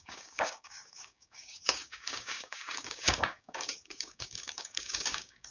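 A picture book's paper page rustling and crinkling as it is handled and turned, with a few sharper snaps of paper in the middle.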